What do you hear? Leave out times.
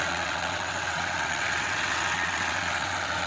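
Farm tractor's diesel engine running steadily as it pulls a furrowing implement through tilled soil, slowly growing fainter as it moves off.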